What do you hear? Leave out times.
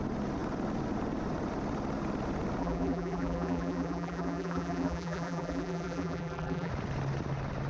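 Helicopter in flight heard from inside the cabin.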